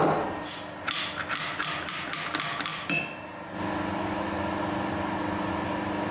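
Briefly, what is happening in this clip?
Sharp metallic clicks and taps from hand tools working the cam-chain tensioner on a homemade four-stroke engine: one knock.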